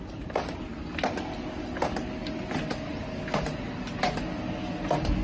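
Footsteps going down hard outdoor stairs, about six sharp clicking steps with a longer pause in the middle, over a faint steady hum.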